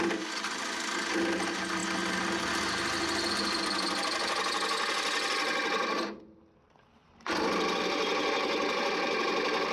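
Cordless drill running under load, boring a bolt hole out to 12 mm through two stacked metal plates. It stops for about a second a little past halfway, then starts again.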